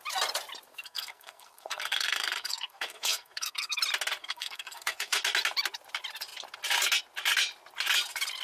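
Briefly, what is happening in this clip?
Cattle pulling hay from a round bale and munching it: irregular dry rustling and crackling of hay with scattered clicks.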